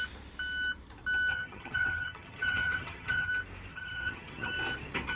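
A vehicle backup alarm beeps evenly, about three beeps every two seconds, over the steady low rumble of a heavy vehicle's engine. Scattered short knocks come through, with a louder burst of noise about five seconds in.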